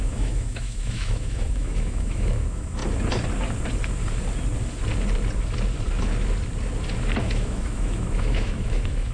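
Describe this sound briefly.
Schwinn mountain bike rolling along a bumpy dirt trail: a steady low rumble of tyres and wind buffeting the microphone, with scattered knocks and rattles as the bike hits bumps.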